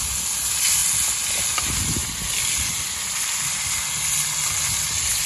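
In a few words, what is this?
frying meat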